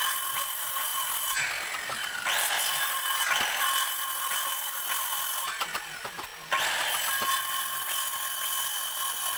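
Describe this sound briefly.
Handheld electric circular saw running and cutting through teak timber, a steady motor whine with cutting hiss.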